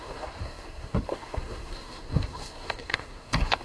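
Wind rumbling on the microphone, with a few sharp knocks and clatter from a landing net and fishing gear being handled on a bass boat's deck. The loudest pair of knocks comes near the end.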